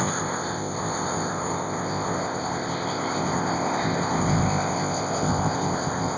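Crickets chirping steadily at night over a low hiss, with a faint low rumble of distant thunder swelling about four seconds in.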